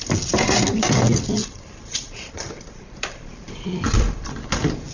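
Plastic bags rustling and frozen items clattering in a refrigerator freezer for about the first second and a half, then a few light clicks and one low thump of a refrigerator door about four seconds in.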